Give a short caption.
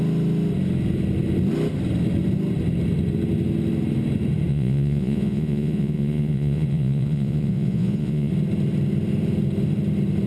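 Dirt-track race car's engine running at fairly steady, moderate revs, heard from inside the cockpit.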